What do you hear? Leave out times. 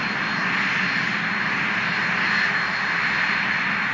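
T-38 Talon jet trainer's turbojet engines running on the ground, a steady loud rush with a high whine.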